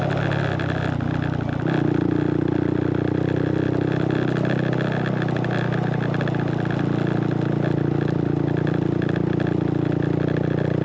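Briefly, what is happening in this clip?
Small single-cylinder motorcycle engine heard from on board while riding.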